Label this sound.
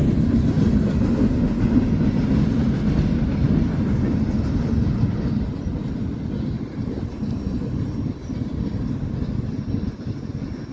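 freight train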